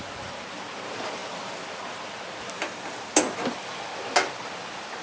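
Water bubbling and churning steadily in an aerated koi tub, with two short sharp sounds about a second apart near the middle.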